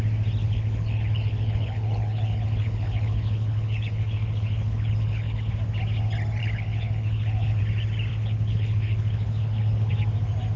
Hsiao Liouciou Island, Pingtung County - Birds singing
at the Heliport, Birds singing, Chicken sounds, Traffic Sound
Zoom H2n MS +XY